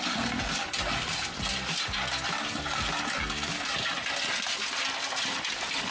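Live crabs clattering and scratching against the inside of a metal bucket as they are shaken out of a sack, a dense run of rapid clicks and rattles.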